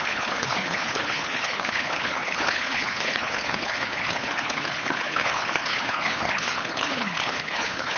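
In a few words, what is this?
applause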